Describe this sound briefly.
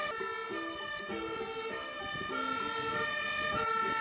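Fire engine's two-tone siren, switching back and forth between a high and a low note, as an aerial-ladder fire truck pulls away.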